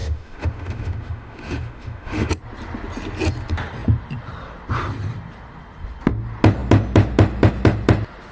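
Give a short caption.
Hand woodworking with a chisel.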